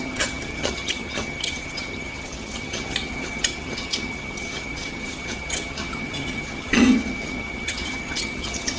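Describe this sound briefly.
Eating rice by hand from a steel plate: quiet handling sounds with several sharp clinks of a spoon and dishes against the plate and curry bowl.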